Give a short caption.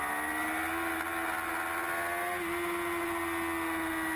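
Heavyweight-class racing superbike engine running hard at high revs, its pitch sinking and climbing with throttle and gear changes.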